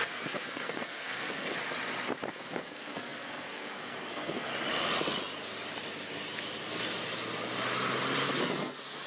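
Nissan Patrol Y60 turbodiesel engine working under load on a muddy hill climb, its revs rising and its sound building, then easing off about eight and a half seconds in.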